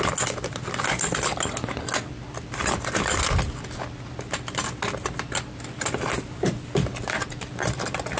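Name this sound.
lock cylinder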